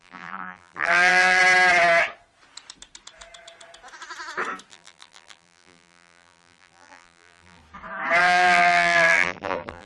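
Sheep bleating: two long, loud, wavering bleats, the first about half a second in and the second near the end, with faint quick clicks and softer sounds between them.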